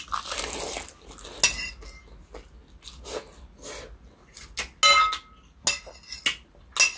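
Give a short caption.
Metal spoon clinking and scraping against a porcelain bowl while food is eaten, with soft chewing between.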